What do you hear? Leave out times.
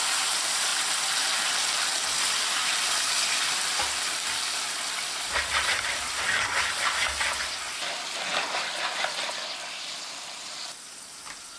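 Pasta cooking water hitting hot garlic olive oil in a steel frying pan, sizzling loudly at once and dying down gradually while it is stirred.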